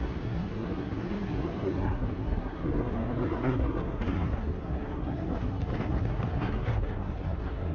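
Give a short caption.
Road traffic passing steadily: engines and tyres of cars and trucks, loud and continuous.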